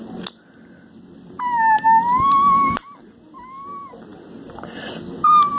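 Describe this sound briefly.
Several short, high whining calls.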